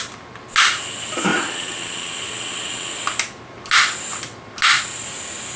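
Igniter of a Bernzomatic butane soldering iron clicking about six times, each a sharp snap, over a steady high hiss of escaping butane. The iron is slow to light and takes several tries.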